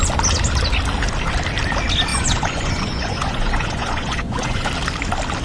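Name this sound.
stirring liquid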